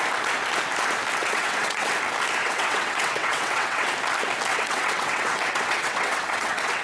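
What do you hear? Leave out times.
Audience in a large hall applauding steadily, a dense patter of many hands clapping at an even level throughout.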